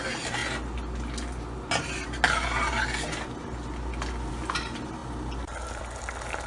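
Steel ladle stirring a thin tamarind gravy in a stainless steel pan, scraping and clinking against the metal, with a few sharper knocks of ladle on pan.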